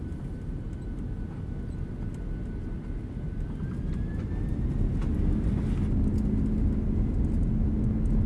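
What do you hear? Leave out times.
Boeing 767-300ER's twin turbofan engines heard from inside the cabin by the wing, spooling up to takeoff thrust.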